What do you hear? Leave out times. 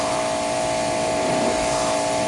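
Pressure washer running with a steady high hum while its jet sprays water, rinsing soap foam off a car's body.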